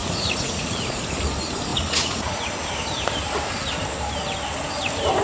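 A small bird calling with a run of short falling chirps, about two a second, over a steady background hiss and a faint high insect drone. A single sharp click comes about one and a half seconds in.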